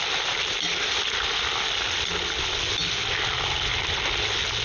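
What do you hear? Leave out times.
Lamb ribs sizzling loudly in hot oil in a cast-iron kazan, stirred with a slotted skimmer.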